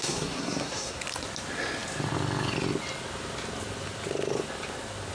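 A domestic cat purring faintly in short rhythmic bouts over a low, even recording hiss, with a few faint clicks.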